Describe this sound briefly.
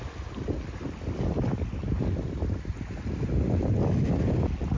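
Wind buffeting the microphone in gusts, a low rumble that swells and eases, with small waves washing up on the sand beneath it.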